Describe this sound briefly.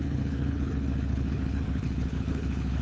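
Superbike engine idling loudly and steadily, without revving.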